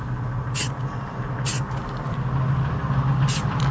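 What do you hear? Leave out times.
A steady low engine hum from a motor vehicle, slowly growing louder. About six short, sharp hisses from an aerosol spray-paint can fired in quick taps are heard over it.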